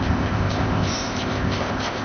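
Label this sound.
paintbrush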